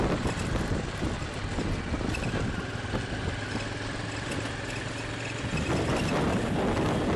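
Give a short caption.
Heavy wind rushing over the microphone of a camera mounted on a moving motorcycle, with the motorcycle's engine running underneath.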